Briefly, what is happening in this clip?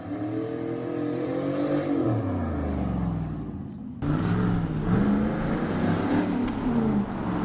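Chevrolet Silverado pickup's exhaust, its third catalytic converter removed so it runs straight pipe back to the two remaining cats, revving and accelerating as the truck drives past. The engine note climbs and falls several times, with a choppier exhaust sound.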